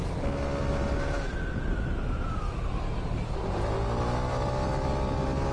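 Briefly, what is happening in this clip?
Yamaha NMAX scooter under way: its single-cylinder engine gives a steady low hum under wind noise on the camera microphone.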